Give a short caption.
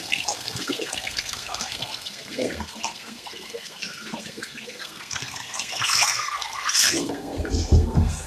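Water running from a bathtub tap, with splashing and small knocks as a puppy moves about in the tub.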